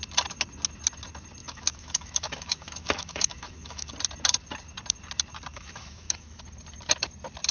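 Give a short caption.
Ratchet turning a 5/8-inch socket on an extension to back out the last alternator bolt.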